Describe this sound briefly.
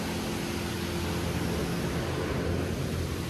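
High-pressure water jets from a PDQ LaserWash 4000 touchless car wash's spray arm hissing steadily against a car as the arm travels around it, with a steady low hum underneath.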